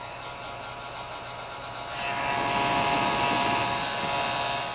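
Electric heat gun running, its fan motor giving a steady whirring hum with a hiss of blown air, as it heats tint film on a headlight lens. The sound swells louder for a couple of seconds from about two seconds in, then eases back.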